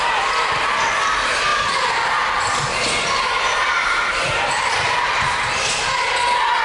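Basketball being dribbled on a hardwood gym court, over steady crowd noise in a large hall.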